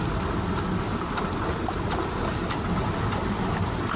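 Shallow water running steadily through a muddy irrigation ditch, with a few sharp knocks and scrapes from a hoe working the ditch bed, the loudest about four seconds in.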